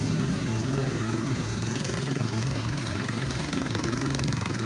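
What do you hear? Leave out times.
An engine running steadily at an even pitch, slowly growing fainter.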